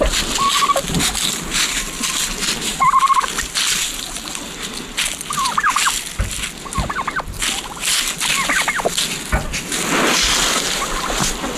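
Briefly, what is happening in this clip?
Domestic turkeys calling: several short calls.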